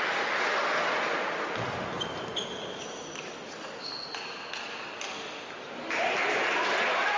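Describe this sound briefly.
Table tennis rally.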